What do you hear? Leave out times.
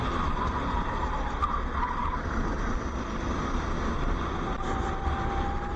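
Racing kart engine heard from onboard at full race pace, its pitch rising and falling again and again as it accelerates out of corners and lifts into the next, over a steady low rumble.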